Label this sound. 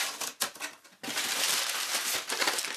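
packing paper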